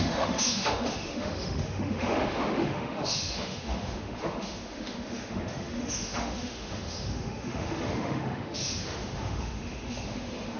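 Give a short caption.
Six-cavity PET bottle blow molding machine running: a steady hum and clattering from the preform chain conveyor.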